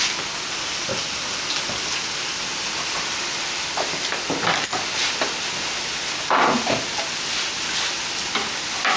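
Turkey cutlets sizzling in frying pans, a steady high hiss, with a few short knocks from handling things on the counter, the loudest about six and a half seconds in.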